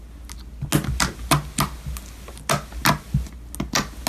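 A finger poking into a lump of light-blue slime on a wooden table: a string of short, sharp, clicky pops, about two a second, starting about a second in.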